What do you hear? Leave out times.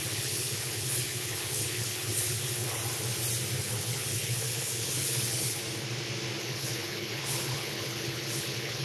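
Gravity-feed compressed-air paint spray gun hissing steadily as it atomizes paint.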